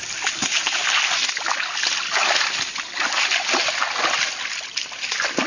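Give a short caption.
Hands and feet splashing and sloshing in a shallow rocky stream while grabbing at an eel.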